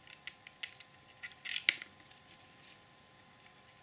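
Small screws being put back into a model fire engine's black chassis by hand: a scatter of light clicks and scrapes, with a louder cluster a little under two seconds in.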